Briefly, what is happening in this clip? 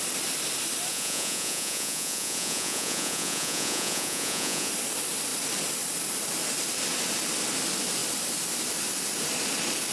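Airbus A380's four turbofan engines heard as it climbs away after takeoff: a steady, even rushing noise with little deep rumble.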